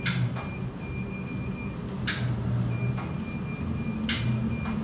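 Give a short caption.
Motorised treadmill running at speed under a person walking briskly uphill: a steady low motor hum with a faint high whine that comes and goes, and a few sharp scuffs of shoes on the belt.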